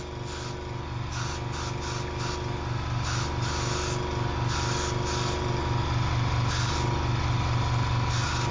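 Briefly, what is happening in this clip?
Airbrush spraying suede paint in many short hissing bursts as the trigger is pressed and released. Underneath, the small air compressor that feeds it runs with a steady, rapid low pulse.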